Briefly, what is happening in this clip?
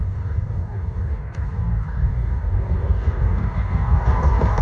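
A car driving past close by.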